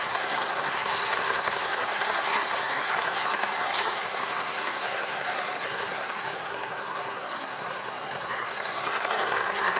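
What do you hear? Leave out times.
The small single-cylinder diesel engine of a drum concrete mixer runs steadily while the mixer drum turns.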